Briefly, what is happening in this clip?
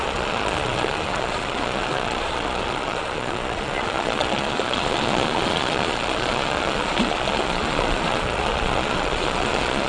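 Rushing whitewater of river rapids: a steady, even roar of churning water.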